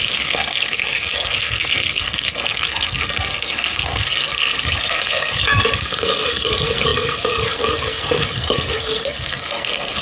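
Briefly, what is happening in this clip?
Sliced onions sizzling as they fry in hot oil in an aluminium pot, stirred with a steel ladle that clicks against the pot a few times.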